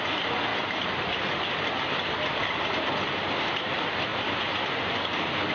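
Heavy rain falling steadily on corrugated roofing sheets and pouring off the roof edge, a dense, even hiss that does not let up.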